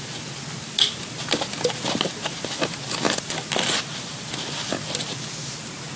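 Fingers stretching a rubber band over the pegs of a plastic bracelet loom: one sharp click about a second in, then scattered small clicks and rustles that stop about five seconds in.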